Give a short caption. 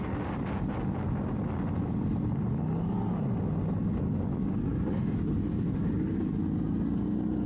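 Yamaha YZF-R6 sport bike's inline-four engine running at speed over wind rush.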